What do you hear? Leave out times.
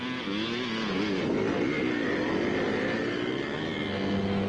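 Dirt bike engine revving up and down, its pitch swinging.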